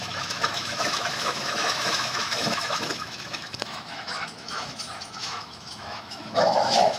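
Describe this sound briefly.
Puppy splashing and paddling about in the water of a plastic kiddie pool, with uneven sloshing and dripping throughout.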